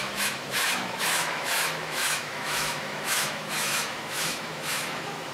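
Trigger spray bottle pumped about a dozen times in quick succession, each pull a short hiss of degreaser mist, roughly two squirts a second.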